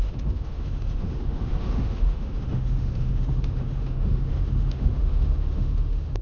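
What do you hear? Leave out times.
Inside a moving car on a wet road: steady engine and tyre rumble with rain on the car.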